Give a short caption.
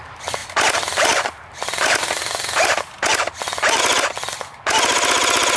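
Airsoft rifles firing on full auto.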